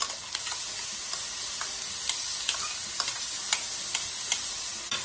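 Diced red onion, orange bell pepper and fresh cilantro sizzling in olive oil in a pot: a steady frying hiss with scattered small pops and crackles, and a louder knock right at the end.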